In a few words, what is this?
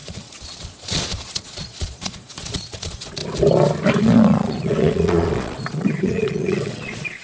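lion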